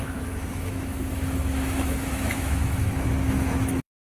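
A tour catamaran's engines run steadily, giving a low rumble with a steady hum over it. The sound cuts off abruptly near the end.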